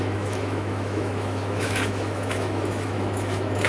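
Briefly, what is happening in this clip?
A steel spoon scraping tomato sauce from a small steel bowl and spreading it on a slice of toast: a few soft scrapes and light clicks over a steady low hum.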